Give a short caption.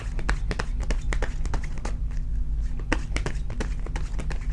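A deck of tarot cards being shuffled by hand: a continuous run of quick, uneven card clicks and slaps.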